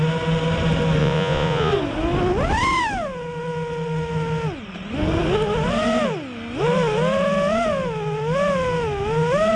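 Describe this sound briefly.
FPV freestyle miniquad's brushless motors and propellers whining, heard from the quad's onboard camera.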